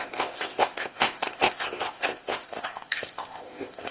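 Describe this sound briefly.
Close-miked chewing.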